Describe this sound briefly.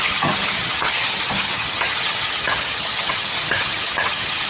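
Minced meat sizzling in hot oil as it goes into a frying pan of sautéed shallots and spices: a steady frying hiss with scattered sharp pops and clicks.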